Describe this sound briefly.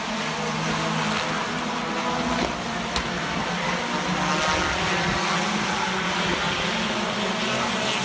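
Hobby stock race cars running laps on an oval track: a loud, continuous engine drone whose pitch shifts as the cars go round.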